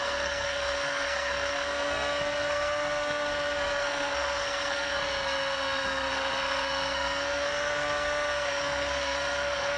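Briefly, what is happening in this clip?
600-size nitro RC helicopter in flight: its glow engine and rotors running with a loud, steady high-pitched whine.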